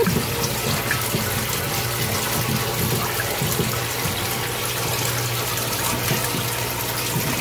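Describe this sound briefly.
Water running and splashing steadily into a turtle tank.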